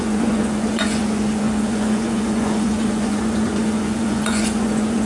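A spoon lightly clicking against a bowl of glaze twice, about half a second in and again near the end, over a steady low hum and faint hiss.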